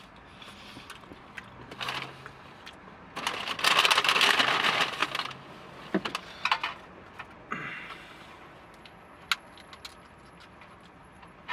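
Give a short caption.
Eating sounds from a takeout burrito bowl: a fork clicking and scraping in the bowl, and chewing, as sharp scattered clicks and short scrapes.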